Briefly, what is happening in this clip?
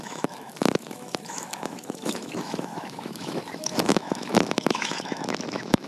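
Water heard through a camera held underwater: gurgling with dense, irregular crackling clicks throughout.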